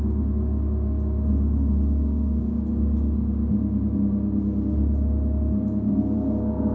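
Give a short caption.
32-inch Paiste Symphonic gong ringing continuously: a deep sustained hum under many overlapping ringing tones.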